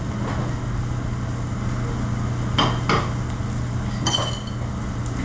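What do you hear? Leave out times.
Food sizzling on a flat-top griddle over the steady hum of a kitchen exhaust hood.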